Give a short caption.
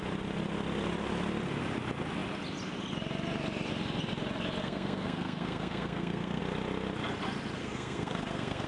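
Go-kart engine running, heard from on board the kart, its pitch rising and falling over and over as the kart speeds up and slows through the corners.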